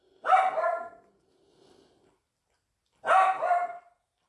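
A dog barks twice, about three seconds apart, each bark drawn out and loud.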